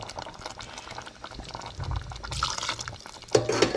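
Wooden spoon stirring a watery pea and potato stew in an aluminium pot: wet sloshing and small clicks, with a louder stroke of the spoon near the end.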